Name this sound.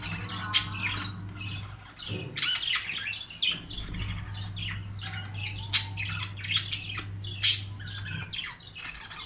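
budgerigar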